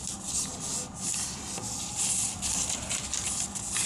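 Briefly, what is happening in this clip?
A sheet of origami paper being folded and creased by hand, rustling in short bursts as it slides and is pressed flat, with a few crisp crackles from sharp creases.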